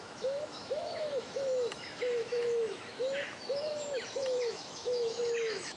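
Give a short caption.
A pigeon cooing: two runs of short, rising-and-falling low notes repeated at an even pace, over songbirds chirping in the dawn chorus. A few sharp clicks stand out.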